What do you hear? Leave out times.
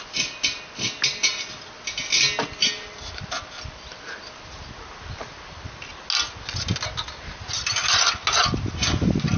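Baling wire being twisted and wrapped by hand around a copper propane pipe on a small engine: irregular metallic clinks, scrapes and rattles.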